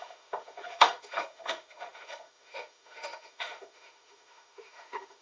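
Small irregular clicks and knocks of a plywood clamp and its bolt being handled and seated against a power planer's body and a plywood base, the sharpest knock about a second in.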